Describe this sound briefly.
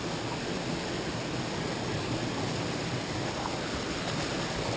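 River whitewater rushing over rock shoals.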